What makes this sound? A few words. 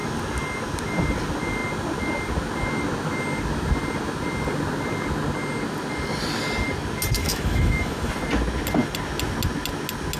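beeper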